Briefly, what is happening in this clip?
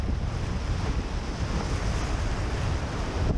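Rushing whitewater of a river rapid churning and breaking around the bow of a canoe, a steady loud wash with a heavy wind rumble on the microphone.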